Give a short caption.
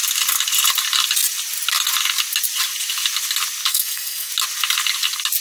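Light metallic clicking and rattling of steel bicycle spokes and nipples being handled while a wheel is laced by hand.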